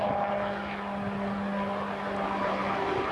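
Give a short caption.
Piaggio P.180 Avanti's twin pusher turboprops on landing.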